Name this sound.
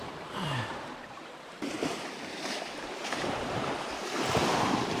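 waves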